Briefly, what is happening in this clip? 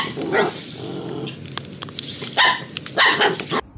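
A large dog barking at a remote-control toy car.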